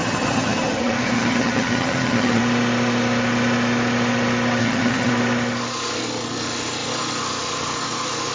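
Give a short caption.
Workshop machine tools running in turn as holes are drilled in wooden chime parts: a metal lathe spinning with a drill bit fed from its tailstock.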